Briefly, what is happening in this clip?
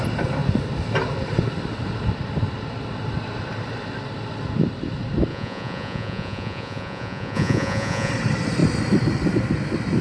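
Sany excavator working.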